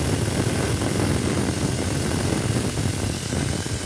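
Pressure cooker on a gas burner whistling: a steady rush of steam escaping past the weight on the lid, the sign that the cooker has reached full pressure.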